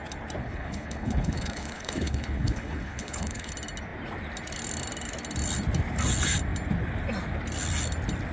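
Penn Authority 5500 spinning reel's drag ratcheting out line in several short bursts as a big catfish pulls against the bent rod, with a run of rapid clicks near the start.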